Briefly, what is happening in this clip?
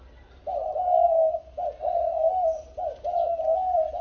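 Two spotted doves cooing against each other in repeated low coo phrases.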